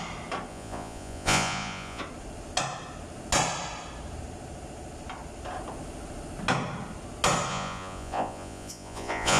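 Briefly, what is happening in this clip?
Irregular hand-hammer blows on bent steel car body or suspension parts, each strike ringing briefly, with softer taps in between, over a steady low hum.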